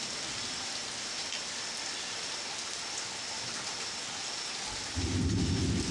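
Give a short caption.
Steady rain falling in a thunderstorm.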